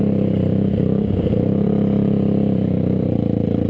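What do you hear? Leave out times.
Sport ATV engine revving up and falling off again and again as the quad is ridden hard, heard close up from the machine itself.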